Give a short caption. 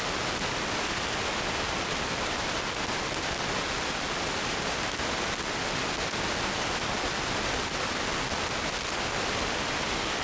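Steady, loud, even hiss with a few faint ticks and no animal calls: the self-noise of a trail camera's recording.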